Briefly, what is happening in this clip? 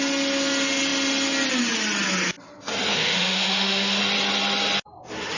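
An electric household appliance motor running with a loud whir and hiss, like a mixer grinder or vacuum cleaner. It holds a steady pitch.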